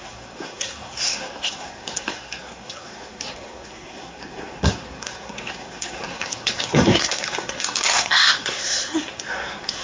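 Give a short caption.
Someone chewing ridged potato chips.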